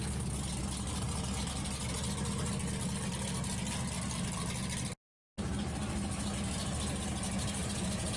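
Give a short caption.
Classic muscle car engine idling steadily.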